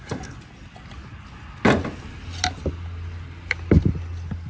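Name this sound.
chopping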